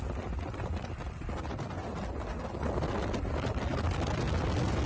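Wind buffeting the phone's microphone over the rumble of road and engine noise from a moving vehicle, steady and loud.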